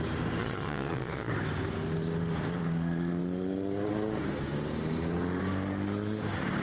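Motorcycle engines as a line of bikes rides past one after another. The pitch drops sharply at the start as one bike passes close by, and rises again about two and a half seconds in as another accelerates.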